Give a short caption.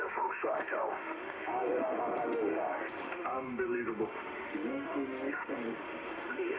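Single-sideband amateur-radio voices from a Yaesu FRG-7700 communications receiver tuned to 14.302 MHz: several stations calling over one another in a pile-up, unintelligible, with the narrow radio sound cut off above about 3 kHz.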